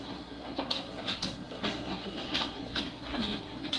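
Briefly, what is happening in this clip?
Crawler excavator's diesel engine running steadily, with frequent metallic clanks and knocks from the bucket and arm as it digs out a drainage ditch.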